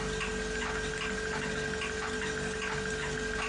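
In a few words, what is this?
ticking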